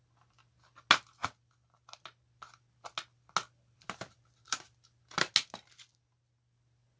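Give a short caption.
Plastic case of a cheap Chinese tablet clicking and snapping as its snap-fit clips are pried apart.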